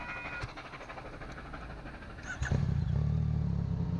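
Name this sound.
motorcycle engine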